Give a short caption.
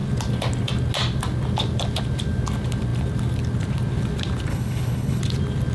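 White slime being pressed, kneaded and folded by hand, giving scattered wet clicks and small pops.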